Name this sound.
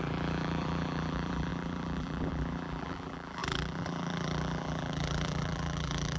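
snowblower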